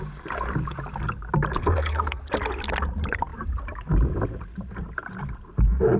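Shallow seawater sloshing and splashing around a camera held at the waterline, in irregular surges with small knocks and gurgles.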